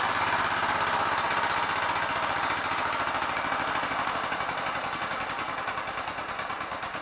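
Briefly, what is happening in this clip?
Fully 3D-printed PLA compressed-air piston engine running a propeller on a bottle charged to 60 psi: a rapid mix of air-exhaust puffs and plastic clatter that starts all at once.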